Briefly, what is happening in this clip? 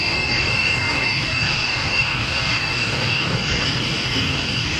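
A B-1B Lancer bomber's four General Electric F101 afterburning turbofans running with a steady high-pitched whine as the bomber rolls along the runway.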